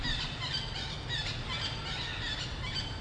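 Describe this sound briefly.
Animal calls.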